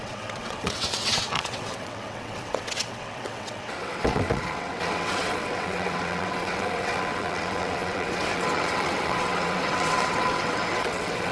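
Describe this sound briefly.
Steady machine hum in a workshop.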